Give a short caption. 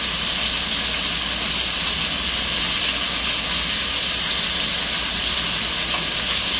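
Hot oil sizzling steadily in a cast-iron skillet as food fries.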